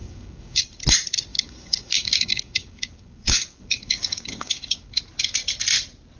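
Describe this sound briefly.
Hands handling small die-cast toy cars and a cardboard toy box.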